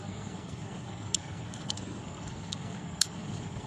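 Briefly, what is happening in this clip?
Small metal clicks and clinks as screws and the bearing bracket of a stand fan motor are handled and fitted into its aluminium housing, scattered irregularly over a steady low background hum.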